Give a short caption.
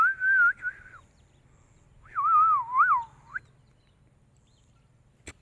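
Clear, high whistling: two short rising-and-falling notes.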